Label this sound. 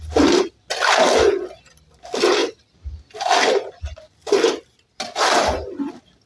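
shovel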